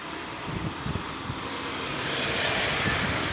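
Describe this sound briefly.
Road traffic driving over a level crossing.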